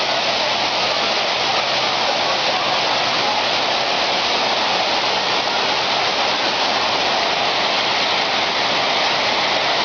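Water falling over a concrete spillway waterfall, a steady, unbroken rushing noise.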